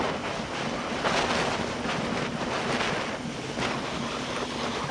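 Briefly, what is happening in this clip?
Wind buffeting the microphone of an SJ4000 action camera mounted on a moving bicycle's handlebar, as a steady rushing noise with scattered sharp clicks and rattles from the bike and mount over the road. The audio is sped up fourfold with the footage.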